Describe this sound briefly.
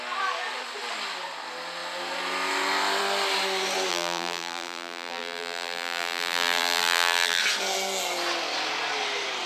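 Rallycross cars' engines revving hard and dropping back with gear changes as they drive the loose-surface track, the pitch climbing and falling several times.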